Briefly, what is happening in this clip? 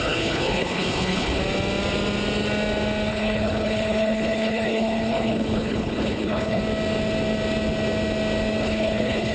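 Rotax Max 125 cc two-stroke kart engine at racing speed.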